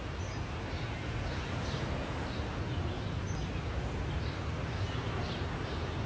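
Steady ambient background noise with birds chirping faintly and irregularly over it.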